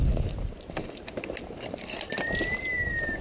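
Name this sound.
footsteps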